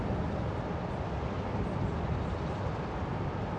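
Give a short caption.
Steady rumble of traffic on a multi-lane road below.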